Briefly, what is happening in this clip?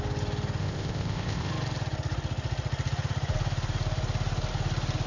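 Motorcycle engine running steadily under load on a rough off-road track, with rapid firing pulses.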